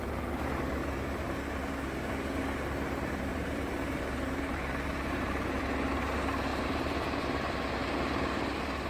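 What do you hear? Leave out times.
Helicopter hovering overhead, its rotor beating and engine running steadily at a constant pitch.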